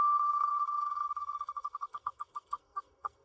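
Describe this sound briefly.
Wheel of Names website's spinning-wheel tick sound.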